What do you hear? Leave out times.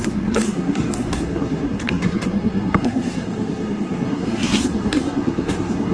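Kraft paper blind bag crinkling and rustling as it is handled.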